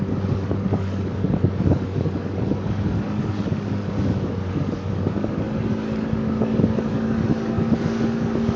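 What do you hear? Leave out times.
A small motorboat's engine running at a steady cruising pitch, with repeated slaps of the hull on the chop and wind on the microphone.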